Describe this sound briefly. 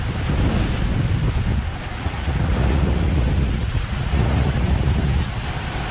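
Water and air rushing over the camera's microphone as a rider slides down an enclosed tube water slide, with low rumbles coming and going.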